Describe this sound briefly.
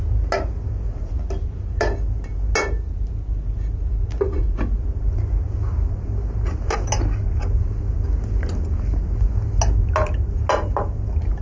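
Spoons and dishes clinking during a meal: scattered sharp clinks of metal spoons against plates and a metal serving pot, over a steady low hum.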